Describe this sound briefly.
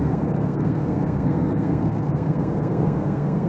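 A steady low hum that holds one level and pitch throughout.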